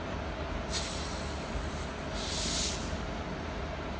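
Steady rumble of trains on the line, with two sharp hisses of compressed air: one starting about a second in and lasting about a second, and a shorter one just before three seconds, typical of train air brakes venting.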